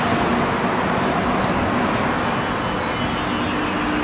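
Steady road traffic noise, with a steady hum joining in over the last couple of seconds.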